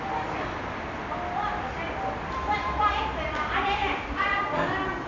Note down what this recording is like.
Old community, In the alley, Traffic Sound, Sony Hi-MD MZ-RH1 +Sony ECM-MS907